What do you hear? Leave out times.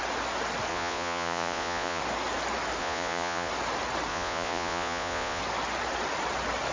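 Steady outdoor rushing noise, like running water.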